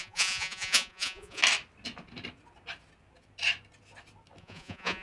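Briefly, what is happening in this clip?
Irregular scraping, rubbing and light knocking as a crosscut sled's aluminium miter fence and a wooden fence bar are slid and positioned by hand on the plywood sled base.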